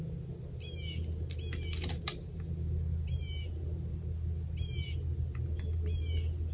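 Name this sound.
bird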